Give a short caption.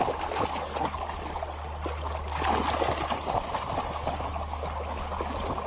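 Shallow river water running and gurgling over rocks, with irregular splashing from a dog and a person wading through it.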